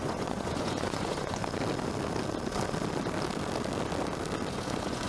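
Steady drone of a helicopter's engine and rotors, heard from on board, unchanging in level.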